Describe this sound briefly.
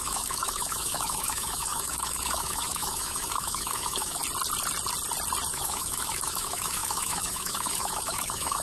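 Shallow stream water trickling steadily over stones.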